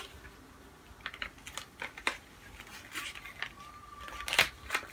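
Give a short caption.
Sheet of paper rustling and crackling as it is folded and creased by hand.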